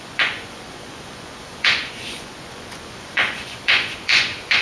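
Chalk tapping and scraping on a blackboard while writing: six sharp taps, each with a brief scratch after it, two spread out early and four in quick succession near the end.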